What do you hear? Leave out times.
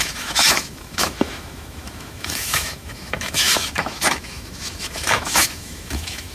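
Paper pages of a large softcover workbook being turned by hand, rustling and swishing several separate times at uneven intervals.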